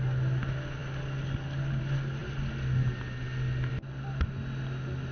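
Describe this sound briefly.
Speedboat running flat out on a Suzuki 140 hp outboard: a steady engine drone under the rush and hiss of water spraying along the hull.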